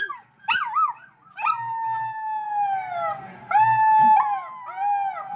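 Small white-and-tan dog howling: a few short yips at first, then long howls that slide down in pitch, then shorter howls that rise and fall. It is answering a dog video playing on the computer.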